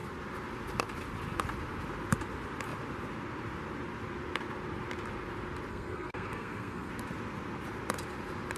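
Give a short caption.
Field hockey stick striking and tapping a hard plastic ball on artificial turf: sharp, short clacks at irregular intervals, a few close together, over steady background noise.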